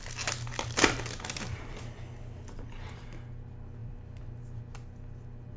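Foil trading-card pack wrapper crinkling in the hands for about two seconds as the cards come out of it, then a brief, fainter crackle a second later, and only light handling of the card stack after that.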